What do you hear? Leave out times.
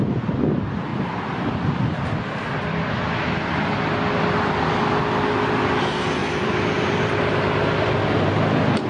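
Steady road traffic and car engine noise, with faint steady hums and a few sharp clicks and knocks.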